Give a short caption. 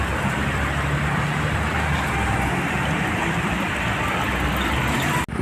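Traffic on a flooded street.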